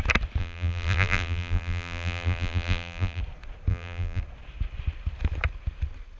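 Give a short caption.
Mountain bike rolling fast down a dry dirt singletrack: steady wind rumble on the microphone with the hiss of tyres on dirt.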